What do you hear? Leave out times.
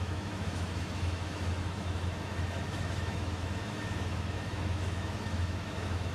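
Steady, unbroken low drone of heavy diesel engines: concrete mixer trucks and concrete boom pumps running continuously during the pour.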